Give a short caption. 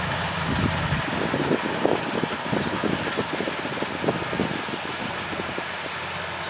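Rice combine harvester's engine running steadily with a low hum.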